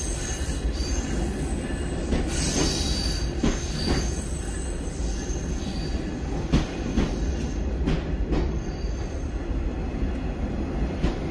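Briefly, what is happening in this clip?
Metra Electric bilevel electric multiple-unit train pulling in along the platform.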